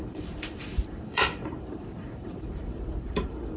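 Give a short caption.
Plastic skincare bottles and jars set down one at a time on a wooden shelf and tray: a scattering of light knocks and clicks.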